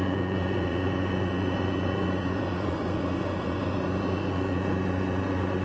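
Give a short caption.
Steady hum of an electric motor in workshop machinery running continuously, with a strong low drone and a few steady higher tones.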